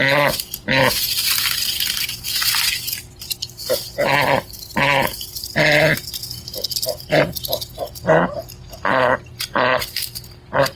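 Domestic ducks quacking in short, repeated calls, about one a second, with a rustle of crinkly plastic Easter grass between calls as a duck pokes its bill into the treat basket.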